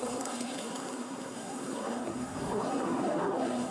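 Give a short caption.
A small air blower feeding the foundry furnace, running with a steady hum and a rush of air that swells and fades.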